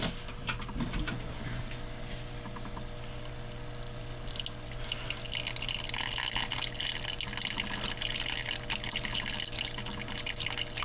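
Small submersible terrarium pump humming steadily as it runs for the first time; about four or four and a half seconds in, water starts trickling and splashing down the waterfall's rock face into the pool below.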